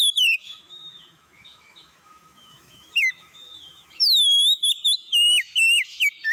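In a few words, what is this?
magpie-robin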